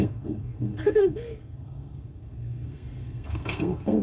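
An angry pigeon brooding an egg gives short defensive calls and pecks at a finger poked through its cage bars. The calls come as a quick run of short pulses near the end.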